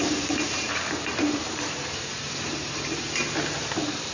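Hot oil sizzling steadily in a kadai as a wire-mesh skimmer lifts out batter-coated masala peanuts, the skimmer clicking and scraping against the pan and the steel plate a few times.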